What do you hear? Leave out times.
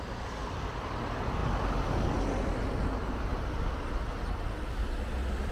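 A car driving along a road.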